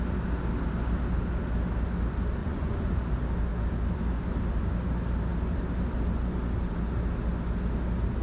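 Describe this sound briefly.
Keio Sagamihara Line commuter train running, heard from inside the car: a steady, even rumble of wheels and running gear.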